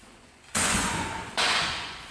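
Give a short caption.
Wayang kulit leather puppets swung hard through the air and slapped against the cloth screen.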